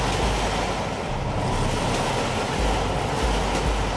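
Steady outdoor background noise: an even rushing hiss with low rumbles that come and go.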